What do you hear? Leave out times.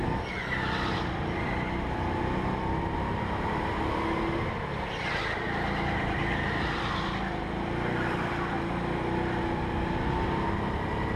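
Go-kart engine heard onboard.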